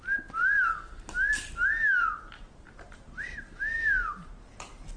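Whistling: three pairs of short notes, each rising and falling in pitch, about a second and a half apart.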